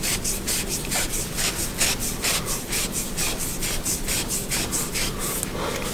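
A hand and cloth rubbing quickly back and forth on a black metal airgun air tube, about four to five strokes a second, stopping about five and a half seconds in.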